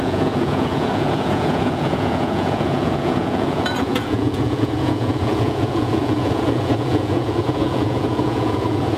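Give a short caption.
A 300 kW waste-oil burner running turned down low, a steady loud noise of blown air and burning oil flame.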